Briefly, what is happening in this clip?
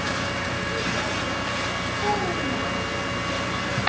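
A fire engine standing by at a burning car.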